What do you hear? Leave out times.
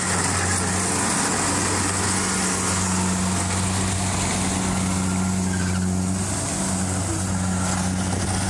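Kubota DC-70 combine harvester running steadily while harvesting rice: a constant diesel engine drone with a low hum.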